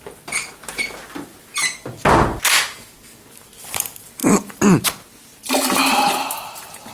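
Toilet-stall sounds in a small tiled room: a loud thump about one and a half seconds in and a few lighter knocks, two short sounds falling in pitch, then about a second of rushing water like a toilet flush.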